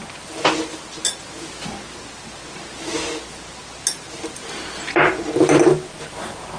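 Light metallic clicks and clinks of small silver earring pieces and a metal hand tool being handled and set down on a soldering brick. A few scattered taps come first, with louder clinks in the second half.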